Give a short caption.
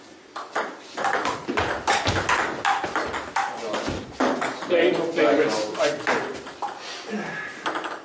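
Table tennis ball clicking off bats and the table in quick succession during rallies.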